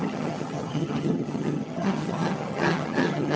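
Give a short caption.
Coach wheels rolling on the rails as the train pulls away slowly, with a steady rumble.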